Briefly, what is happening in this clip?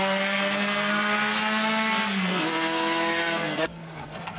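Hill-climb race car engines at full throttle, revving up and dropping in pitch at each gearshift, one car after another.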